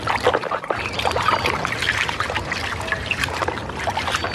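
Soapy water sloshing and splashing in a plastic basin as a hand swirls and scrubs a toy in it, with many small irregular splashes and drips.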